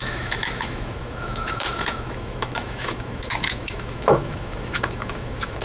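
Plastic Raspberry Pi case turned over in the hands: scattered light clicks and taps of hard plastic, with one louder click and thud about four seconds in.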